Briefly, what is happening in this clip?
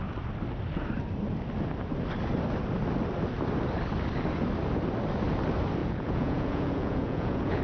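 Wind buffeting the microphone of a camera moving quickly downhill on a ski run, mixed with the hiss of snow sliding underfoot.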